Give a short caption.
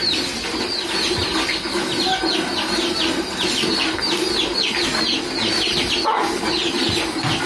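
Chickens in the yard: a rapid chorus of high, falling peeps with clucking, over a steady low hum, and a few louder short calls.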